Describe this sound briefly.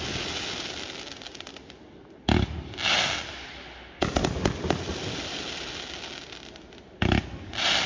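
Fireworks display.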